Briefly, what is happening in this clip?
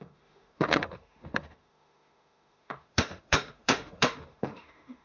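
Steel parts of a B-body Mopar clutch and brake pedal assembly clanking and knocking against each other and the workbench as the bracket and pedal arms are handled and fitted together.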